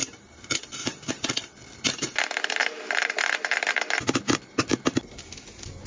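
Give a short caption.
Kitchen utensils clinking and knocking against dishes and pans.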